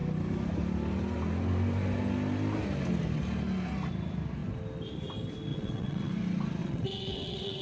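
Road traffic of motorcycles and cars, with engines running and rising and falling in pitch as they rev. A horn sounds briefly about five seconds in, and a long, loud horn blast starts near the end.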